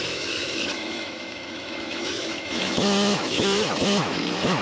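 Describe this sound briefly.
Gas chainsaw at high revs cutting into mimosa stumps.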